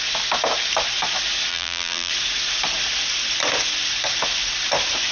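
Steady sizzle of chicken frying in hot canola oil, with scattered sharp clicks and pops.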